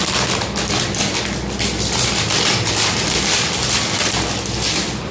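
Thin clear plastic wrapping crinkling and rustling in quick irregular bursts as it is handled and pulled open from around a packed piece of jewellery.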